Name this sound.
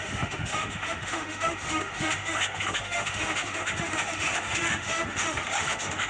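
excavator engine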